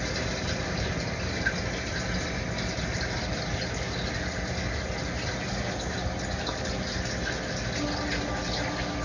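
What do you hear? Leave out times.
Reef aquarium's water circulation running: a steady trickling and splashing of water.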